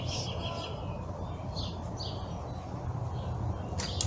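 Birds chirping, with short high chirps and a quick trill about half a second in, over a low background rumble. A few sharp clicks near the end.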